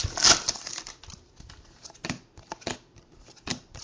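Trading-card pack being handled and flipped through by hand: the wrapper crinkles loudest in the first half-second, then scattered crisp flicks as the cards are snapped past one another.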